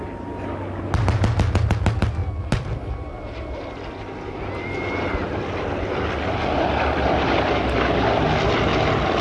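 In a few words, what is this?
warbird aircraft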